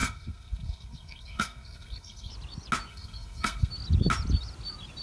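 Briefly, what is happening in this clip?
A skylark singing a faint, unbroken run of high chirps and trills.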